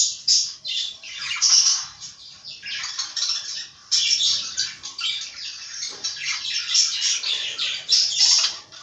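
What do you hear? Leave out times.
Several budgerigars chattering and warbling without pause, a fast stream of high chirps and squawks.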